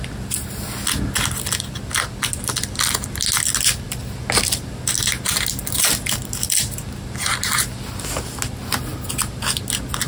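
Thin polka-dot paper being torn by hand into small pieces and handled on a book page: faint, scattered paper rustles and small tearing sounds, the loudest about five and a half seconds in.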